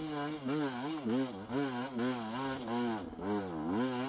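Motorcycle engine revved again and again, its pitch swinging up and down about twice a second over a steady lower drone.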